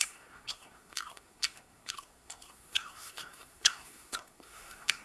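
A person chewing crispy fried food close to the microphone, with a crunch about twice a second.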